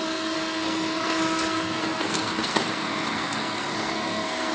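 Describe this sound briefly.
IHI mini excavator running steadily with a whine from its engine and hydraulics, and a few sharp knocks as the bucket digs into soil and stones.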